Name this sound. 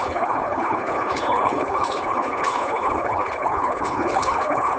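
siren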